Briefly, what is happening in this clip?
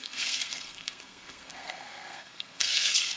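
Hands squishing and kneading a soft, oily mix of butter, sugar, oil and orange blossom water in a wooden bowl: quiet wet squelching in short bursts.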